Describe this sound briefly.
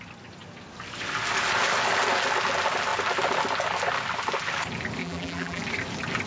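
Blocks of tofu deep-frying in a wok of hot oil.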